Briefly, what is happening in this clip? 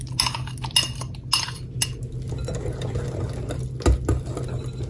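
Metal fork stirring wet batter in a glass mixing bowl.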